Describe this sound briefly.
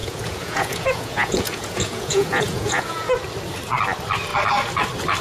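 A flock of flamingos honking, short goose-like calls overlapping one another.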